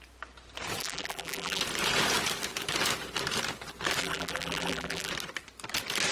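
Dry Cinnamon Toast Crunch cereal squares poured from a plastic bag into a measuring cup: a dense patter of small pieces clattering into the cup along with bag crinkle. It starts about half a second in and carries on, in uneven surges.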